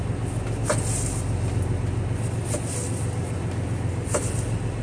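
A knife slicing an onion into thin slices, with two sharp knocks of the blade, about a second in and near the end, over a steady low hum.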